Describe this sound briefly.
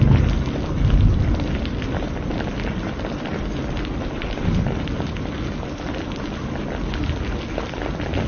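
Steady rain falling.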